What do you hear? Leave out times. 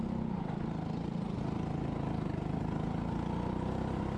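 Go-kart engine running loud from the driver's seat, its pitch rising and falling over and over with the throttle.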